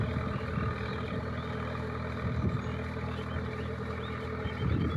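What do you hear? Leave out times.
Swaraj tractor's diesel engine running steadily under load as it pulls a rotavator through a flooded paddy field.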